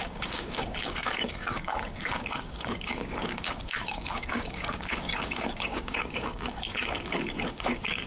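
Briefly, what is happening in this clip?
Close-up chewing of pan-grilled cheese dipped in condensed milk.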